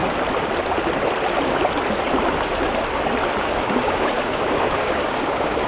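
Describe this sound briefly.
Whitewater river rapids rushing, a steady, even noise of churning water.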